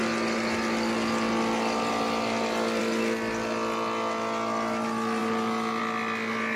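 A motor-driven machine running steadily with a strong, even hum.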